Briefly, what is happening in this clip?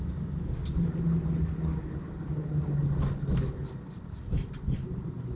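Tram running along its track: a steady low rumble of wheels on rails with a motor hum that rises into a clearer tone mid-way, and scattered short clicks and knocks.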